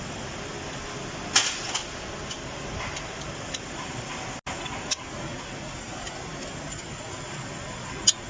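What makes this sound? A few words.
hand tools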